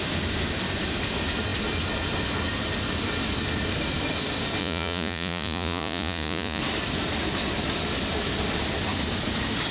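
Freight train of mixed cars rolling past, with a steady noise of wheels on rail.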